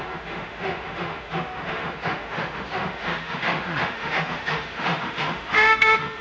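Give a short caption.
Double-headed steam passenger train, LSWR O2 tank engine W24 leading and T9 4-4-0 No. 30120 behind, approaching and passing with rapid regular exhaust beats that grow steadily louder.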